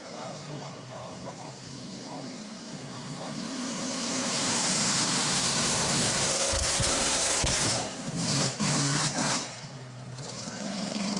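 The JCB GT backhoe loader's big drag racing V8 approaching and passing close at speed, loud and rising to a peak past the middle. It then dips and surges several times as it goes away, and swells again near the end.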